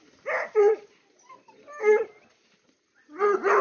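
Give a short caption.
Dogs barking in quick repeated strings.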